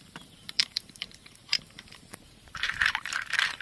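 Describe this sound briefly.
Snail shells clicking and knocking as they are set one by one into a split banana-tree stem.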